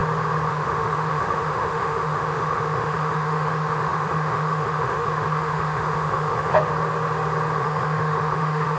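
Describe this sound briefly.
Steady low engine hum of a boat under way.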